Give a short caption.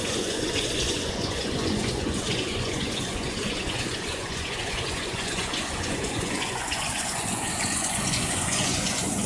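Heavy rain pouring down, a steady continuous rushing noise that sounds like a jet.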